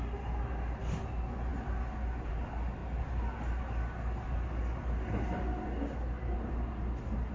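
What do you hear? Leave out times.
JR West 221 series electric train running, heard from on board: a steady low rumble of wheels on rail.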